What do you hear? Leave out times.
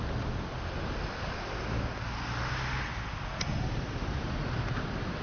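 Wind buffeting the microphone of a camera on a moving bicycle, over street traffic.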